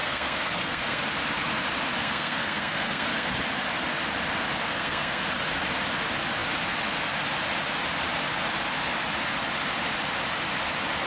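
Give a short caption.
Heavy rain pouring down steadily in a thunderstorm.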